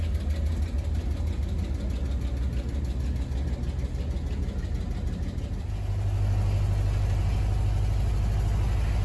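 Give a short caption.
1976 Ford F-250 engine idling steadily, soon after being started for the first time in about a month.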